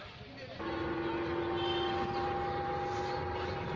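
A steady, unchanging tone with several overtones sets in about a second in and holds, over the low rumble of an open electric shuttle bus moving off.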